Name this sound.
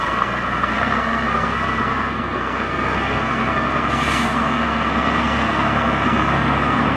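wheel loader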